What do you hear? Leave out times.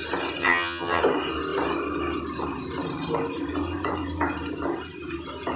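A spatula stirring and scraping chopped onions and tomatoes around a non-stick kadai, with irregular knocks and scrapes against the pan over a steady sizzle of the frying.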